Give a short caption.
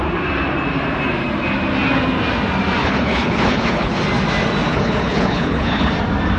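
Twin-engine jet airliner climbing overhead just after takeoff: a loud, steady engine roar that builds as it passes, with a high whine that slowly falls in pitch.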